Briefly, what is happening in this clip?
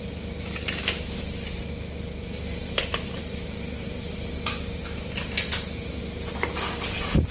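Plastic toy trucks being handled: scattered light clicks and knocks of plastic parts.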